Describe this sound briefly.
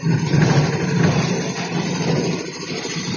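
Auto-rickshaw engine running steadily as the three-wheeler drives along.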